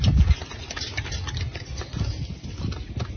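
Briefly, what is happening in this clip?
Young golden snub-nosed monkey biting and chewing lettuce leaves: many short crisp crunches and crackles, with leaves rustling, over a steady low rumble.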